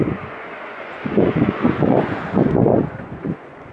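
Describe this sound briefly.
Wind buffeting the microphone in irregular gusts.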